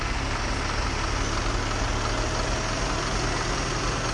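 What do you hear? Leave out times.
Farm tractor diesel engines running steadily at close range, a front-loader tractor working beside another tractor with a hay trailer.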